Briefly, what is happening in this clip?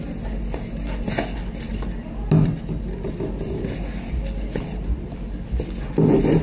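Paper being folded and handled alongside a glue bottle: soft rustling with a few sharp taps.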